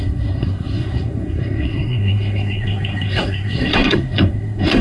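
Sharp knocks and clicks of the replacement door glass bumping against the truck door's frame and channels as it is worked into place, the loudest two about four and five seconds in. Before them a bird trills rapidly for about two seconds in the background.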